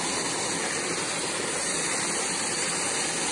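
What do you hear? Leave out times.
Steady water noise.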